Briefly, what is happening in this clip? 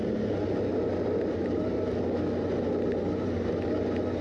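Quad bike (ATV) engine running steadily under way, heard from the rider's seat.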